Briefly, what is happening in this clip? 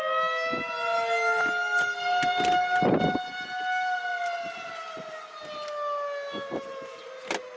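Federal Signal 2001-SRNB outdoor warning siren sounding the attack signal, a wailing tone that rises and falls in pitch.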